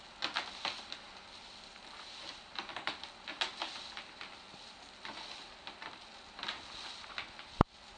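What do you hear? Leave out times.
A DIY maggot-sifter prop jostling its filling.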